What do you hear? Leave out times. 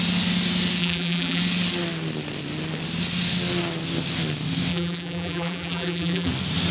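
A small engine running steadily, its pitch dipping and rising now and then.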